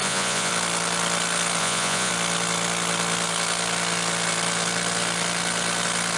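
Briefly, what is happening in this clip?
National EZ6813 24-volt cordless concrete hammer drill running steadily under load, its bit drilling into a stone block.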